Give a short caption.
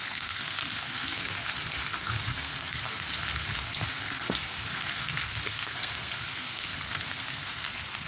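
Light drizzle falling on leaves and the ground: a steady patter of rain with many small, scattered drop ticks.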